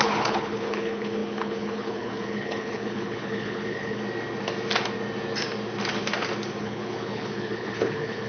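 Steady hum of kitchen equipment, with a stainless-steel drawer being pulled open at the start and a few short knocks and rustles as a plastic bag of flour is handled and emptied into a tray.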